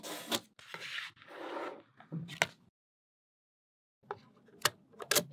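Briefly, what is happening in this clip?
Small magnetic balls snapping together with sharp clicks, with the rubbing and scraping of balls rolling against each other and the work surface in between, as they are pressed into place by hand.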